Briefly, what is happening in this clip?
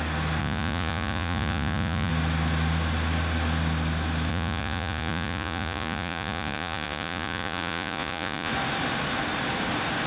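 Bombardier Global 6000 business jet running its Rolls-Royce BR710 turbofans on the ground: a steady jet roar with a faint whine that slowly rises in pitch.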